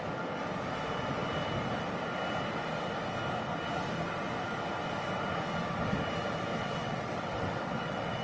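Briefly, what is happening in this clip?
Steady whine of a passing Cheng Kung-class frigate's gas turbines and machinery at close range, carrying several high steady tones.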